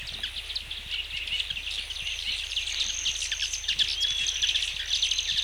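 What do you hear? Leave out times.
Outdoor feeder ambience: a dense, continuous stream of high chips and twitters from many small birds, with a thin high insect trill that comes and goes.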